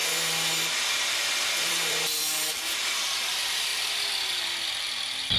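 Corded angle grinder cutting through a chrome-plated metal tube: a steady high grinding hiss whose motor pitch sinks in the last second or so. About five and a half seconds in the grinding stops with a short clank.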